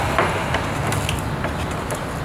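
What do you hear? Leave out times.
Vinyl wrap being peeled by hand off a plastic center console panel, its adhesive softened by heat: quiet scattered ticks and crackles.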